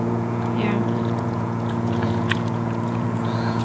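A steady low machine hum with even overtones, unchanging throughout, with a few faint clicks over it.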